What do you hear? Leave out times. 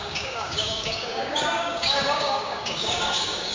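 Gymnasium noise during a basketball game: many voices from players and spectators talking and calling out, with a basketball bouncing on the hardwood floor, all echoing in the hall.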